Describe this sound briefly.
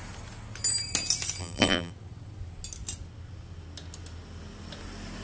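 Steel hand tools clinking and clattering, wrenches and sockets knocking against metal.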